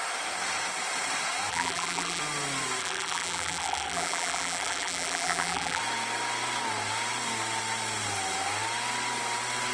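Loud hiss of compressed air at 50 PSI from a blow gun driving a small 3D-printed air turbine coupled to a 6-volt motor, with a whine that wavers up and down in pitch without settling high. The coupler between turbine and motor is not fully balanced, so the turbine will not rev up under load.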